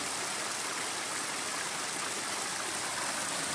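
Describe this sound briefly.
Pondless backyard waterfall: water spilling steadily over stacked stones in small cascades.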